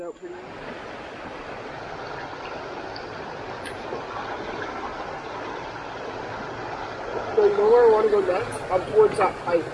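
Steady rush of flowing creek water, starting about half a second in. A brief voice comes in near the end.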